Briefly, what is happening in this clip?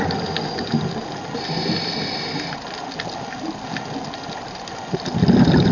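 Scuba diver breathing through a regulator underwater.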